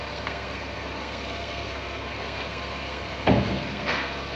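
Tipper truck running steadily with its dump body raised. A loud thud comes about three and a half seconds in, and a lighter one half a second later.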